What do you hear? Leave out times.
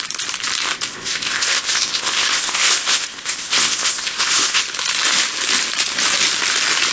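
Small plastic bags of diamond-painting drills crinkling and rustling as they are handled: a dense, continuous crackle.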